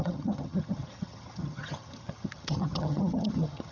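Cardigan Welsh Corgi growling in play while shaking a toy, in two rough bursts a second or so apart, with a few sharp clicks during the second.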